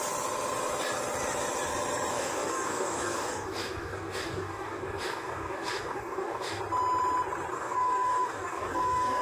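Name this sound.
reversing beeper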